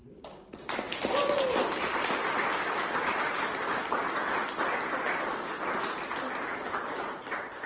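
Audience applauding: clapping starts about half a second in, holds at a steady level and dies away just after the end. A brief voice call rises over the clapping about one and a half seconds in.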